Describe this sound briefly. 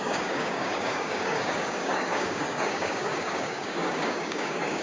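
Steady rushing wind noise on the microphone from riding a bicycle, with no clear tones or distinct knocks.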